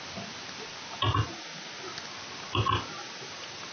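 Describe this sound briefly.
Computer keyboard keystrokes.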